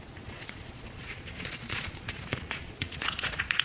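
Paper of a small spiral notepad tearing and crinkling in the hands: a run of quick, light crackles that grows denser near the end and finishes with a sharp snap.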